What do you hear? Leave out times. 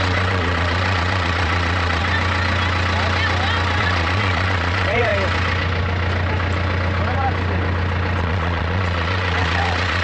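Bus engine idling steadily with a low, even hum, while people talk in the background.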